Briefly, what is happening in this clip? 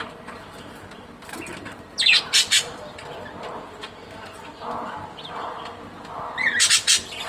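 Budgerigars chirping: short, sharp calls scattered one at a time.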